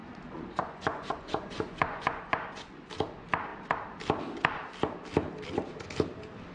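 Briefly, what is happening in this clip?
Kitchen knife slicing red onions on a cutting board.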